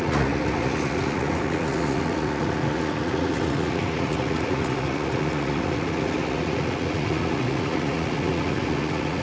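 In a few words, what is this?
excavator engine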